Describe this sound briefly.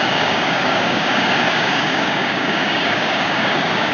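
F-35B Lightning II hovering in vertical-landing mode, its jet engine and shaft-driven lift fan running.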